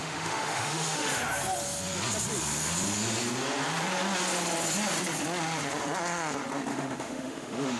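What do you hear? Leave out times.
Rally car engine revving hard through repeated gear changes, its pitch climbing and dropping again and again, with tyre and gravel noise underneath.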